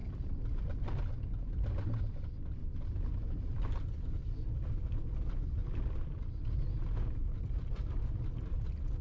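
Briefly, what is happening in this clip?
Pickup truck driving slowly over a rough dirt bush road, heard from inside the cab: a steady low rumble of engine and tyres, with frequent short knocks and rattles as the truck jolts over bumps.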